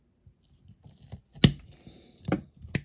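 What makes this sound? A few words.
side cutters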